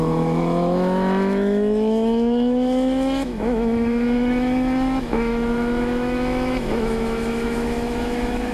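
Kawasaki Versys-X 300's parallel-twin engine accelerating hard from a stop, its pitch climbing through each gear, with quick upshifts about three, four and a half and six and a half seconds in, each dropping the pitch before it rises again.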